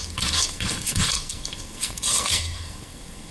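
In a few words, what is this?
paintbrush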